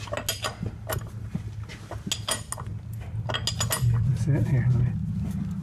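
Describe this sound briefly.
Metal hand tools clinking and clicking against each other and the car's underbody, many sharp clinks in irregular bunches.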